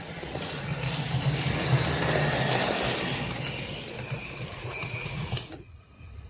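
Model train running along its track, its motor humming and wheels rumbling on the rails, growing louder as it comes close and then fading, and dropping off sharply near the end.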